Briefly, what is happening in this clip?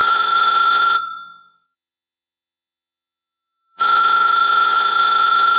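Telephone ringing.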